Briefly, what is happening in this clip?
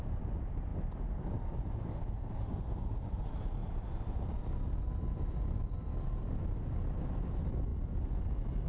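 Wind rushing over the microphone of a moving motorcycle, with the Yamaha MT-09's three-cylinder engine faint beneath it, its pitch drifting slowly up and down as the bike cruises.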